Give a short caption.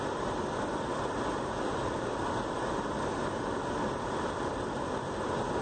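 Cessna 172's piston engine and propeller droning steadily, heard inside the cabin on approach to the runway.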